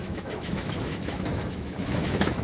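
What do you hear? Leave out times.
Strong wind gusting against a pop-up camper's canvas walls, heard from inside, surging and easing, with sharp slaps and knocks as the camper is buffeted.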